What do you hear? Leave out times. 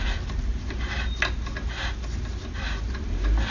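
Hex key turning a button-head screw into a tapped hole in an aluminium table: light, irregular clicks and ticks of the key in the screw's socket and the screw running in.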